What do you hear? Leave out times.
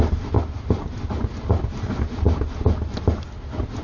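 Small curly-coated dog wriggling and rubbing itself against a fabric cushion.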